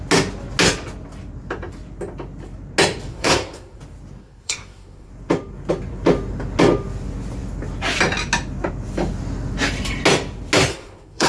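Hammer blows on a Daelim Citi Ace 100 scooter's steering stem: sharp metal knocks, mostly in pairs about half a second apart, a dozen or so with pauses between. The blows shock and seat the steering stem bearings and nut so the handlebars turn smoothly without play.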